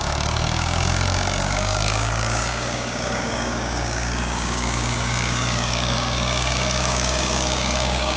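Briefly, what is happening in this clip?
1994 New Holland Ghazi 480 tractor's diesel engine working under load, hauling a sand-laden trolley up out of a pit.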